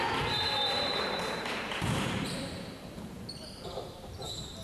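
Volleyball being struck hard about two seconds in, then sneakers squeaking on the hardwood court during the rally, over the chatter of players and spectators in the gym.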